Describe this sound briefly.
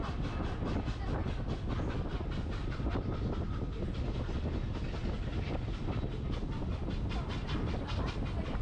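Steam-hauled passenger train rolling along the rails, heard from a passenger car: a steady, loud rumble of the wheels and car, with clicking over the rail joints.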